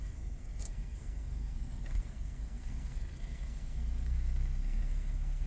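Steady low rumble of a motor vehicle running, growing louder about three and a half seconds in, where a steady low hum sets in.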